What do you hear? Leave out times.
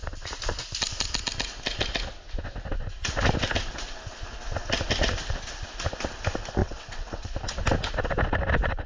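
A player's footsteps at a run, a rapid irregular patter of knocks and clicks, with gear rattling and rumble from the moving body-worn microphone.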